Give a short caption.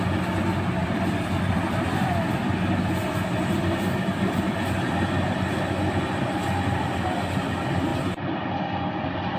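Yanmar AW70V rice combine harvester's diesel engine running, a continuous low drone.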